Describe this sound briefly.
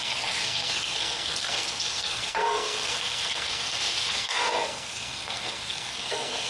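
Sliced potatoes sizzling steadily in hot oil in a cast iron frying pan. A metal utensil scrapes across the pan a few times as they are turned.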